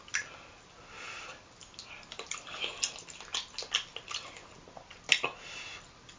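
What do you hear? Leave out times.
Close-up wet eating sounds: chewing, lip smacking and sticky mouth clicks as food dripping with cheese sauce is eaten by hand, in an irregular string of short sharp clicks.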